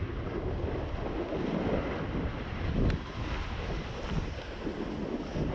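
Wind buffeting the microphone of a camera carried by a skier going fast downhill, mixed with the rushing hiss of skis sliding over packed, groomed snow.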